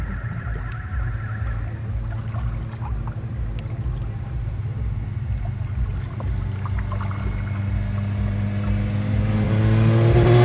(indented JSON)
{
  "title": "Bd Jean Charcot, Tresserve, France - Arrivée course",
  "date": "2022-09-04 10:00:00",
  "description": "Près du lac à 500m de l'arrivée de la course à pied des 10km du lac organisée par l'ASA Aix-les-bains les belles foulées des premiers concurrents, certains sont plus ou moins épuisés par la distance, polyrythmie des groupes, les clapotis de l'eau se mêlent aux applaudissements du public.",
  "latitude": "45.69",
  "longitude": "5.90",
  "altitude": "503",
  "timezone": "Europe/Monaco"
}